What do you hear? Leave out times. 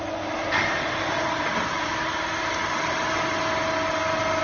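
QC12K hydraulic shearing machine powered up and running idle.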